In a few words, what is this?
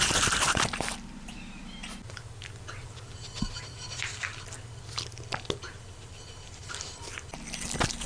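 dog eating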